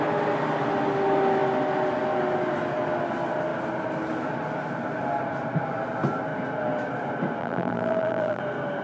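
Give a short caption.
Running noise from inside a JR East E233-1000 series electric train's motor car: wheels on rail with the traction motor and gear whine, several tones slowly falling in pitch as the train loses speed.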